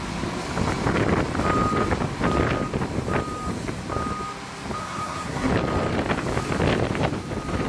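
Heavy plant engine running under load as the crawler crane hoists a small ride-on roller, with a warning alarm beeping at a steady pace from about a second in.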